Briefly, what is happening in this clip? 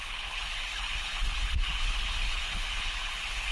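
Water rushing through an enclosed water-slide tube as a rider slides down it feet first: a steady hiss with a few scattered thumps.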